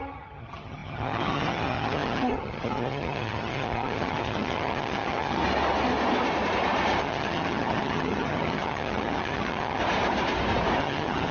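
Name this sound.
passenger train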